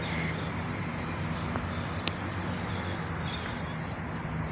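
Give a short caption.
Outdoor park ambience: a steady low hum of distant traffic with scattered short bird chirps.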